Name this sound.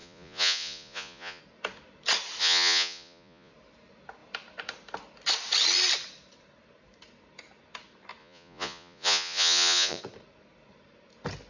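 impact driver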